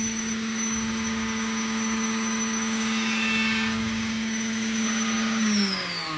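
Table-mounted router with a carbide stile-and-rail bit running at full speed with a steady whine, making a short test cut into a board edge around two and a half to three and a half seconds in. It is switched off about five and a half seconds in and winds down, falling in pitch.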